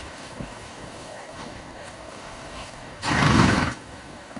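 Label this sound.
horse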